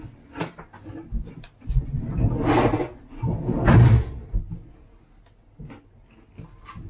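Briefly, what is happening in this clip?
Plastic chip bag crinkling in the hands as it is opened and handled, and chips rattling as they are shaken out of the bag into a bowl. The sound comes in irregular spells with short quiet gaps.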